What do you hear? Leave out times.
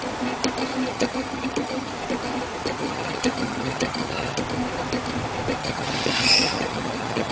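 Three-piece fermentation airlock ticking steadily as CO2 from the actively fermenting IPA bubbles through the water and rattles the cap.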